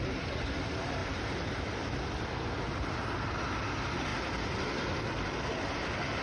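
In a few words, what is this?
jet airliner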